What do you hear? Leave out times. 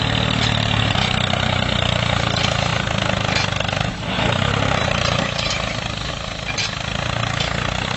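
Miniature model tractor running steadily with an even, engine-like drone as it tows a grader blade through sand.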